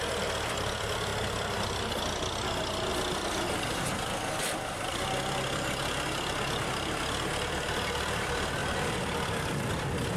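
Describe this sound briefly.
Kubota M6040 tractor's diesel engine running steadily under load as it pulls a disc plough through the soil.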